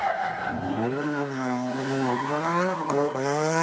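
Ford Sierra rally car's engine revving hard as it accelerates away out of a bend, the pitch climbing from low, dropping briefly at gear changes about two seconds in and again near three seconds, then climbing again.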